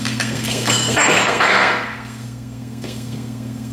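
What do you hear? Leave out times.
A plastic bag of axle bolts being handled and opened: several bursts of rustling.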